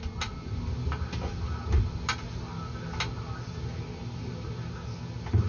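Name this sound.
microwave oven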